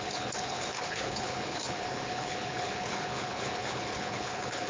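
A few faint, light clicks in the first two seconds as small metal parts and a tool are handled on a ladies' Benrus CA1 watch movement. Behind them is a steady low hiss with a faint continuous hum.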